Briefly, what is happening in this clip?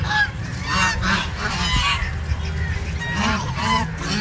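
Domestic geese honking: a flock calling over and over, with calls overlapping.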